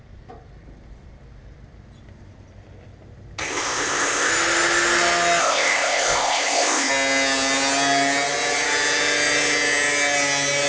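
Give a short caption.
Angle grinder with a cut-off disc cutting out a rusty section of sheet-steel truck tailgate.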